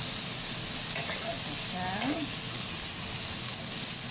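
Broccoli, prawns and capsicum sizzling in an oiled non-stick wok while being stirred with a wooden spatula. The spatula knocks lightly against the pan twice, about one and two seconds in.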